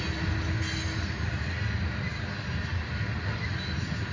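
Freight train of coal cars rolling past: a steady rumble of steel wheels on rail.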